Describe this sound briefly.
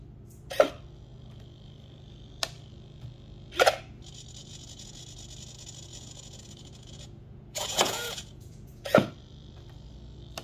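Arduino-driven useless box at work: its toggle switch clicking, a small servo whining as the arm swings out to push the switch back, and the wooden lid clacking open and shut, over and over.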